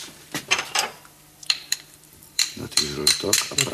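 A plastic spatula knocking and scraping against a ceramic mixing bowl as chopped smoked meat is pushed in, a string of sharp clicks and taps, coming thicker in the second half.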